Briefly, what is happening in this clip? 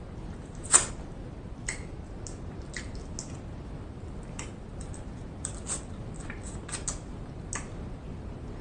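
Close-miked eating sounds from a person eating with his fingers: irregular wet mouth clicks and smacks from chewing and finger licking, a few of them louder than the rest.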